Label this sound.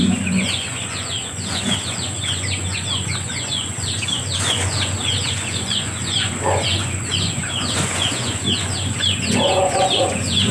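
birds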